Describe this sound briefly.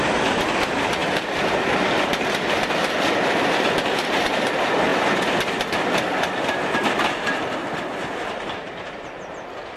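A diesel locomotive hauling a passenger train past, its engine working and the coaches' wheels clattering over the rail joints.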